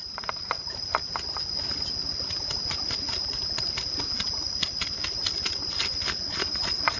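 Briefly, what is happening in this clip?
A knife scraping scales off a raw fish: quick runs of sharp scraping clicks as the blade strokes along the body, with a few louder knocks of the blade. A steady high-pitched hum runs behind it.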